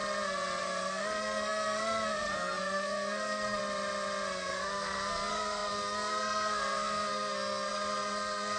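Electric motors and propellers of an FPV drone in flight, heard from its onboard camera: a loud, steady whine of several tones whose pitch rises and falls a little with the throttle.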